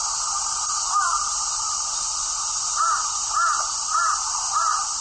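A crow cawing: a single caw about half a second in, then a run of five evenly spaced caws in the second half, over a steady high hiss.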